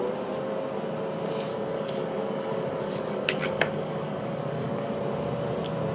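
A steady hum throughout, with a few crisp plastic clicks and crackles about three and a half seconds in as a clear plastic pastry container is handled.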